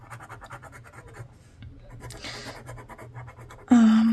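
Glue pen tip being drawn across paper: a fine, quick scratching much like a pen writing or sketching. Near the end a short vocal sound, the loudest thing here, cuts in briefly.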